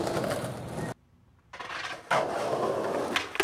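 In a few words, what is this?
skateboard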